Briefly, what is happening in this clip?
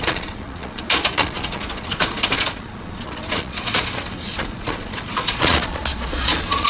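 Irregular sharp plastic clicks, snaps and knocks as the rear door panel of an HP LaserJet P3015 laser printer is handled and fitted onto its hinges.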